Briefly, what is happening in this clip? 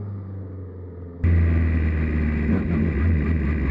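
Engine of a Formula 2 single-seater, a 250 hp Renault unit.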